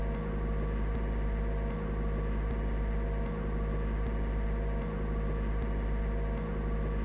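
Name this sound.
car engine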